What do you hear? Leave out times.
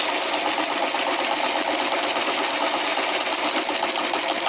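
Sewing machine running at a steady speed.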